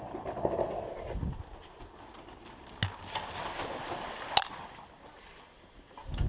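Dirt bike going past close by, with a rush of spraying dirt and splashing water and two sharp knocks, the second one the loudest.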